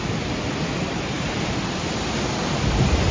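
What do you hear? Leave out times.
Sea surf washing and breaking against rocky cliffs below, mixed with wind buffeting the microphone; a steady rushing noise that swells and eases.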